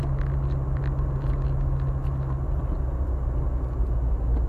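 Car on the road heard through a dashcam, a steady low engine and road rumble. A low hum in it drops away about halfway through.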